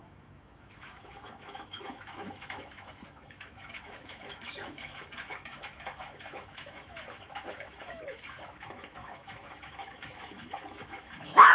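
A Thai Ridgeback dog splashing and biting at the water in a terracotta basin, muzzle dipping in: irregular sloshing and slurping with gurgles, starting about half a second in. Near the end, one loud, short sound from the dog.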